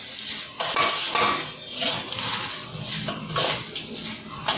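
A hand mixing grated raw potato into dry semolina in a pan: soft, repeated rustling and scraping. About a second in there are two sharp metallic clinks against the pan, and these are the loudest sounds.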